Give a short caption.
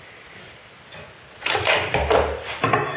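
Table saw with its blade tilted, ripping a bevel along a narrow wooden strip.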